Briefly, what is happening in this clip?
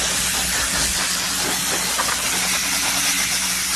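Pressure washer spraying water onto a pickup truck's steel body panels: a steady hiss of spray over the even hum of the washer's motor, with a few very brief dropouts.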